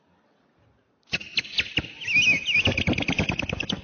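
Vocal mimicry of a bird call, done with a small whistle held in the mouth. About a second in come sharp chirping clicks, then a loud warbling high whistle that wavers in pitch. Dense clicking runs through the last second.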